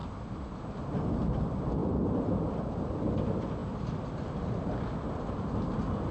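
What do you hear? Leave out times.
Rolling thunder over steady rain.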